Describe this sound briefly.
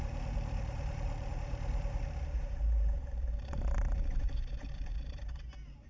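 Light single-engine airplane's piston engine running steadily at low power, a low drone heard inside the cabin. It swells briefly.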